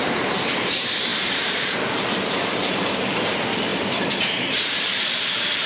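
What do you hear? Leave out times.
Vintage R1/9 IND subway car running at speed, heard from inside the car: loud, steady wheel-on-rail noise with a hissing edge that comes and goes.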